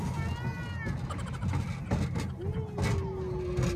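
Wind buffeting the microphone on a moving fairground ride, a heavy uneven rumble throughout. A short high-pitched vocal squeak comes about half a second in, and a steady held tone starts about two and a half seconds in and runs to the end.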